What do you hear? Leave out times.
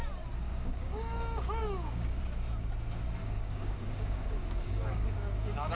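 Inside a four-wheel-drive bus on a rough bush track: the engine drones low and steady, its note stepping up and down a few times, under passengers' excited chatter and laughter.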